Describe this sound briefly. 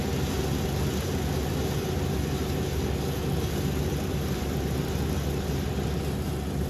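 Kubota combine harvester's diesel engine running steadily under load as it harvests, crawling on its tracks through a muddy rice paddy.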